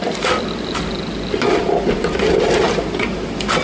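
Chopped romaine lettuce dropped by hand into a glass bowl: faint rustling of leaves with a few light clicks.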